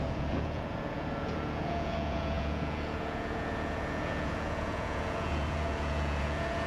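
Thomas 243 S skid steer's engine running steadily under load as the machine drives its bucket into a pile of dirt, with a faint steady whine above the engine.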